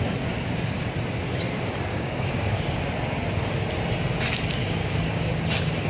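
Steady outdoor background noise with a low hum, and a few faint short sounds about four to five and a half seconds in.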